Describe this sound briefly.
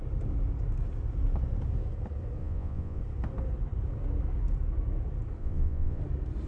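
Car driving slowly on a dirt road: a steady low rumble of engine and tyres, with a few light knocks.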